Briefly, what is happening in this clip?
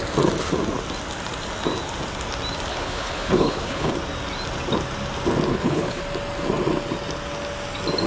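Pancake batter sizzling in a hot frying pan, with a spatula scraping and pushing it around in irregular strokes.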